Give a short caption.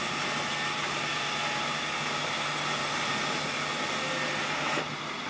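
Sawmill band saw machinery running steadily, a loud even mechanical noise with a steady hum under it, the blade not yet in the wood.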